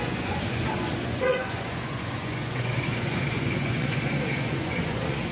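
Busy street noise: a steady traffic rumble with a short vehicle horn toot about one and a half seconds in, under background voices.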